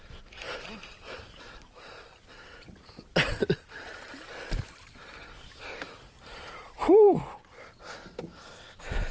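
Scattered knocks and thumps in a small aluminium fishing boat as a fish is brought into the landing net. About six and a half seconds in, a man gives a short wordless exclamation that rises and falls in pitch; it is the loudest sound.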